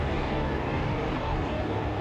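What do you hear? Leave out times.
Heavy-duty tow trucks' diesel engines running steadily, a deep rumble with a wavering drone.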